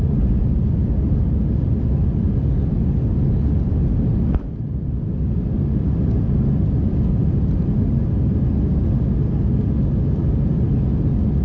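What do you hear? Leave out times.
Cabin noise of an Airbus A319 climbing out after takeoff, heard from a window seat over the wing: a steady, deep jet-engine and airflow rumble.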